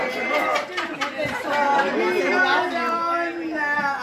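Several people's voices overlapping in a busy room, a lively chatter with one voice holding a long steady note from about halfway through.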